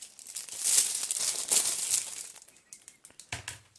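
Thin plastic wrap crinkling and rustling as it is pulled off a tablet keyboard dock. It swells twice, then gives way to a few light clicks near the end.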